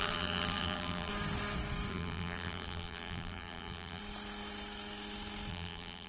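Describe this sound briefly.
Battery-electric 800-size scale RC helicopter, a Roban Airwolf, hovering low: a steady whine from its motor and rotor drive runs throughout.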